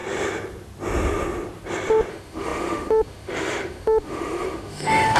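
A woman breathing hard through a wall-sit hold, in repeated heavy breaths. Countdown timer beeps sound once a second, three short ones, then a longer beep near the end that marks the end of the interval.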